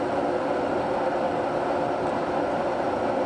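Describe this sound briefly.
Underfloor electrical equipment of a Meitetsu 3500 series train with a Toyo GTO VVVF inverter, humming steadily with a few held tones while the train stands.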